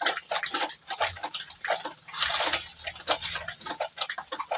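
Plastic bag rustling and crinkling as hands sort through mushrooms inside it: a dense run of small crackles, with a longer rustle about halfway through.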